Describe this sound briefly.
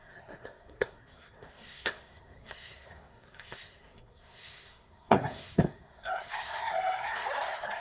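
A rooster crowing several times.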